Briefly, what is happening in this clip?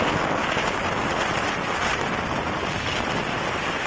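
Strong wind buffeting the microphone over rushing sea water as a motor yacht runs through choppy water.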